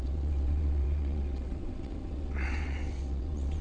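Steady low background hum throughout, with a short breathy hiss about two and a half seconds in.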